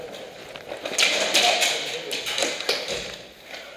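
Running footsteps and rattling gear of an airsoft player on a concrete floor: a quick scatter of sharp taps and clicks, densest about a second in.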